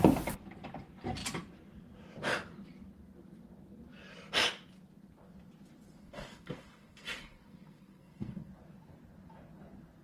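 A few faint, short knocks and rustles of handling, the loudest about four and a half seconds in, as the drilled hammer head is unclamped from the drill-press vise and picked up.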